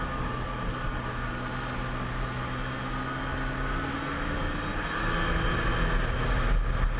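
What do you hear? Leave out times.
Snowmobile engine running while the sled is ridden along a trail, its pitch rising and falling as the throttle changes.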